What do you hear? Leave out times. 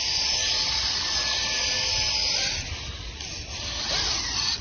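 Electric orbital sander running with a steady hiss as its pad sands a plastic headlight lens.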